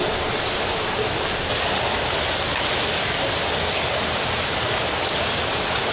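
Water splashing steadily in an indoor fountain basin, an even rush of noise. There is a single faint click near the middle.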